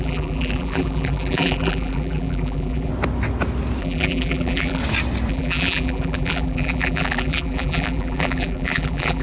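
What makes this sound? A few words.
scraping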